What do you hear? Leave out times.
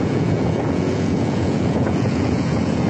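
Steady rush of wind and road noise from riding along a city road in traffic, with engine rumble underneath.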